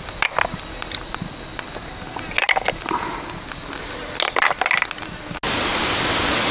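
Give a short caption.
Irregular sharp clicks and knocks of snail shells being handled in a wicker basket and set on a stick grill over a wood fire, with a steady high whine behind them.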